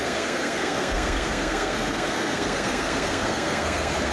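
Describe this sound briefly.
A stream running steadily, a constant rush of water.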